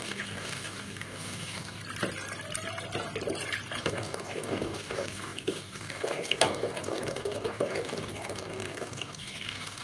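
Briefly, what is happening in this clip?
Tap water running into a sink and splashing over hands that are rinsing a small turtle, with a few scattered knocks.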